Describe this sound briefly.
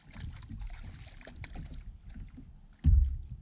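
Fly reel on a crappie jig pole clicking in three short bursts as line is wound in on a hooked crappie, over gusty wind rumble on the microphone.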